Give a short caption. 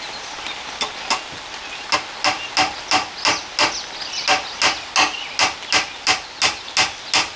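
Small hatchet striking a green wooden stick laid on the ground.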